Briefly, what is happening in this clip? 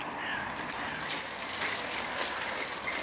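Construction-site noise: machinery running steadily.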